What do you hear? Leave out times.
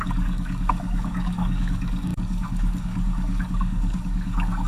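Small boat's outboard motor running steadily with a low, even hum, with scattered light clicks and taps over it.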